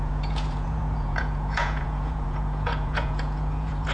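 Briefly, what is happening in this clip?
Steel spanner clinking on the centre bolt of a Ferguson TED20 oil filter canister as it is fitted to the bolt head and turned to tighten it: a few sharp metal clicks.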